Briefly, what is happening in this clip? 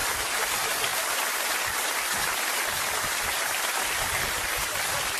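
A steady rushing, hissing noise, even and unbroken, with no voices in it.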